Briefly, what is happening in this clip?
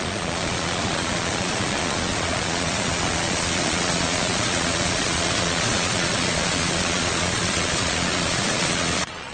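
Wachirathan Waterfall in heavy rainy-season flow: loud, steady rushing of white water pouring over rock cascades.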